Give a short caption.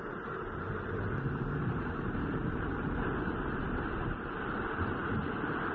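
Heavy wind-driven rain and storm wind battering a moving car, heard from inside the cabin as a steady, dense rush with a low hum underneath.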